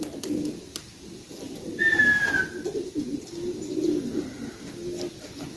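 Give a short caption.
Racing pigeons cooing steadily in a loft.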